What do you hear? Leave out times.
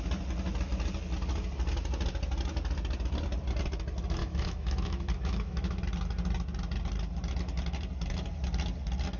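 Open sports-racing car's V8 with velocity-stack intakes running in the paddock.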